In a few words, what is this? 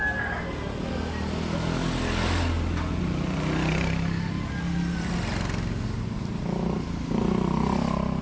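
rooster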